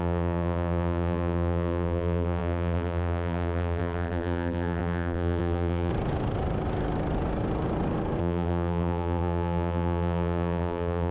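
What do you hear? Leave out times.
Go-kart engine running hard, its revs dipping and climbing again a few times.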